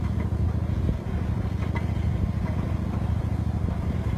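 Small mini train engine running steadily: a continuous low rumble with a fine, even pulse.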